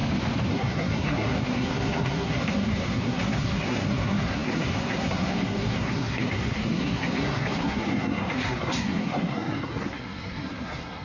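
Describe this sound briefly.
Passenger train coaches rolling past close by, loud and steady, with wheels clicking over the rail joints.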